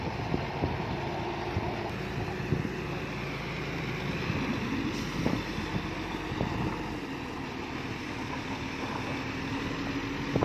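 Heavy diesel engine of earthmoving machinery running steadily, its pitch dropping a little about halfway through, with a few scattered knocks.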